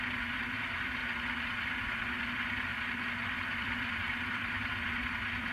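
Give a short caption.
Sound-decoder recording of a GE Tier 4 GEVO diesel idling, played through the small speaker of N-scale ET44AC model locomotives: a steady low hum under a constant hiss.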